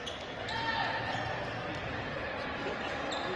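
Basketball dribbling on a hardwood gym floor against a steady background of crowd chatter.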